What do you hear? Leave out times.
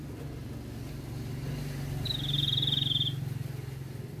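A motor vehicle passing: a low engine hum swells to a peak mid-way and fades again.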